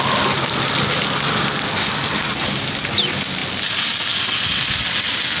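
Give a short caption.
Tacos frying on a flat-top griddle.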